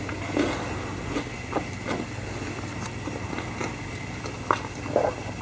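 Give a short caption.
Red squirrel gnawing a pine cone, stripping its scales.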